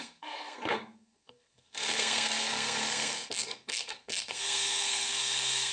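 Cordless drill-driver running twice, each run about a second and a half, driving screws through steel brackets into the wood. Before it come a few sharp clicks and a short scrape from a chisel paring out a recess.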